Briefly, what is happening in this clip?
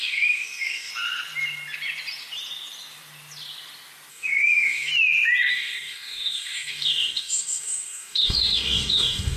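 Small songbird chirping and twittering in quick runs of high, gliding notes, faint throughout.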